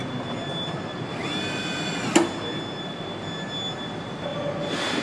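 Car assembly line machinery: a steady high whine over general factory noise, a brief squeal about one and a half seconds in that ends in a sharp metallic clank, and a burst of hiss near the five-second mark.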